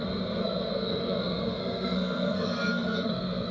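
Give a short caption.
DeWalt jobsite table saw running at full speed with a steady high whine while a small block of wood is fed through the blade.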